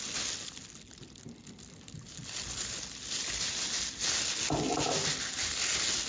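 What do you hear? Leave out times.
Plastic wrap and a thin plastic glove crinkling and rustling as a gloved hand handles raw meat on a foam tray.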